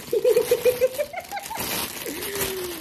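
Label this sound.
laughter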